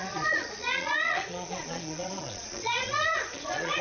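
Children's high-pitched voices calling out and laughing in two short bursts, about a second in and again near three seconds in, over a man's lower speech.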